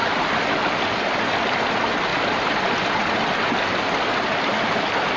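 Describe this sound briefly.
Small creek flowing and splashing down over rocks: a steady, even rush of water.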